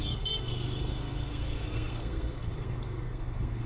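Steady motorcycle engine and road rumble while riding, with a high-pitched vehicle horn honking twice briefly about a quarter of half a second in and then held for nearly two seconds.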